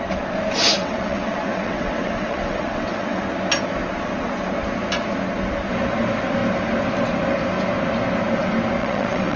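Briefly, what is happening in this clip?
Chopsticks and a metal spoon knocking against a frying pan and dishes.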